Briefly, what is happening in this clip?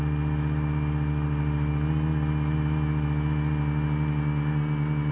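Multicopter drone's electric motors and propellers humming steadily while it hovers, heard from its onboard camera, with a few brief wavers in pitch.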